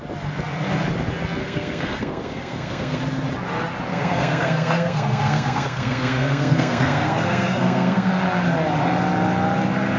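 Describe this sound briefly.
Several micro banger race cars' small engines revving hard as they race round the oval, their pitches rising and falling and overlapping as the cars accelerate and lift.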